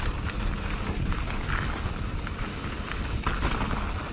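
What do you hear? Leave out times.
Polygon Siskiu N7 mountain bike riding down a dirt trail: steady tyre noise on loose dirt and gravel under a heavy low wind rumble on the microphone, with occasional clicks and rattles from the bike.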